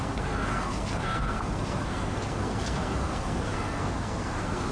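Short, pitched animal calls repeating about once or twice a second, over a low steady rumble.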